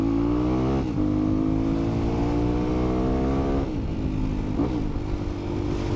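Yamaha WR155R's single-cylinder engine pulling on the move: the revs climb, drop with a gear change about a second in, and climb again. Past the middle they ease off and settle to a steady note. The fuelling has not been retuned since a switch back to a stock camshaft, and the rider says it is off, running lean.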